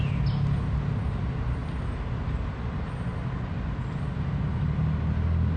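Steady low rumble of road traffic, with a low hum that grows a little stronger near the end.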